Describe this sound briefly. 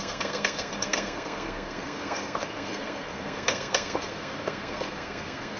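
Coarse-ground moong dal vada batter being beaten by hand in a bowl.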